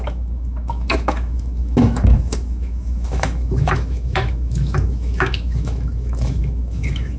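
Wooden spoon stirring cubed potatoes and carrots in water in a pot: splashing and irregular clicks and knocks of the spoon and cubes against the pot, the loudest about one and a half seconds in.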